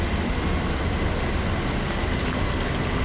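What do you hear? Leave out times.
Steady background noise: a low rumble under an even hiss.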